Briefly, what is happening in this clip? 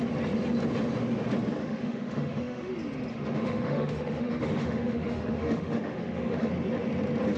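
abc rides family roller coaster train running along its steel track, its wheels giving a steady, loud rolling rumble through the curves.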